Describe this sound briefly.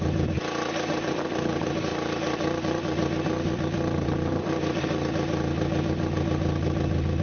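Mazda RX-8's freshly swapped-in 13B rotary engine running on its first start-up. It holds a steady running note, and its low drone drops back and returns a few times.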